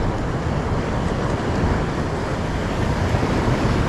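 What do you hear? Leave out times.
Steady rushing of wind on the microphone mixed with sea swell washing against rocks.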